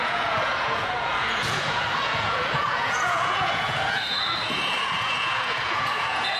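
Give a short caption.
Echoing gym noise during a volleyball rally: many voices chattering and calling at once.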